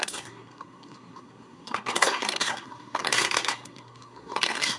Refrigarator ice machine on metal cup
cold, refrigarator, freezer, kitchen, frozen, fridge, door, refrigerator, water, ice, metal, cup, crack